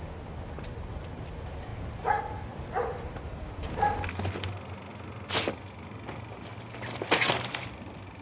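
A dog barking three times over street ambience with a low steady hum, a few faint high bird chirps among them. Later come two short rushes of hissing noise.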